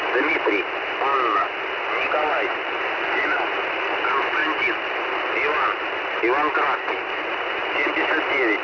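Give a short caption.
Shortwave receiver static from the Russian military station 'The Squeaky Wheel' (Al'fa-45) on 5473 kHz, with a weak voice reading out a message of number groups and a code word barely above the hiss.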